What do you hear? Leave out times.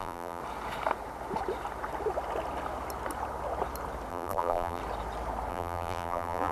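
Shallow river running and gurgling over a stony bed, steady throughout, with a few faint clicks.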